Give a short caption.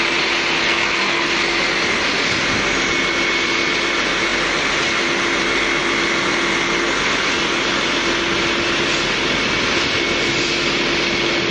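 Concrete boom pump truck running: a steady, loud engine noise with a high whine.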